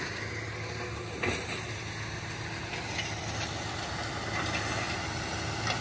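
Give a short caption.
Tracked horizontal wood grinder running under load, its diesel engine humming steadily while it grinds land-clearing debris into mulch, with a few sharp knocks from material going through.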